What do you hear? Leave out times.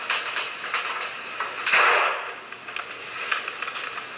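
Home video playing back through laptop speakers: a steady hiss with scattered faint knocks and clicks.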